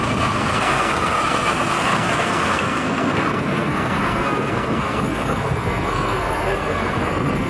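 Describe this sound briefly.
Diesel engine of a Routemaster double-decker bus running as it drives slowly past close by, over a steady wash of city street traffic.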